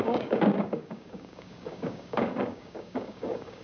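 Several irregular knocks and thuds, spaced a second or less apart, after a dense stretch of sound in the first second.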